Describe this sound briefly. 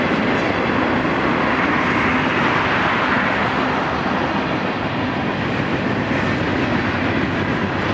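Freight cars of a passing manifest train (tank cars, covered hoppers and boxcars) rolling by on the rails, a steady clatter and rumble of wheels on track.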